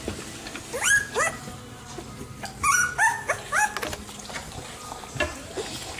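Two-week-old puppies squeaking and whimpering: short, high calls that rise in pitch, two about a second in, then a quick run of about five around three to four seconds in.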